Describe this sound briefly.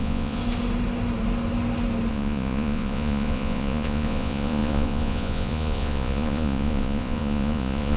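Tractor engine running steadily as the front loader works, its note dipping slightly now and then under load.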